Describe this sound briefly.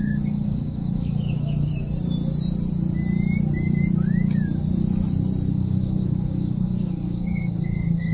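A steady, high-pitched insect drone runs throughout.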